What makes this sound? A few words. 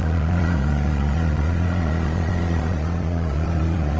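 vehicle engine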